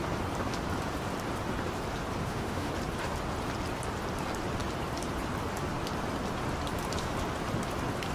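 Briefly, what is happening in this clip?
Steady rain falling, a continuous hiss with many small scattered drop ticks.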